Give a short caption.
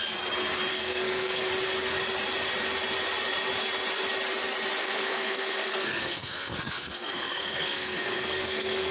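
Table saw running steadily with a constant whine, which drops out briefly a few times.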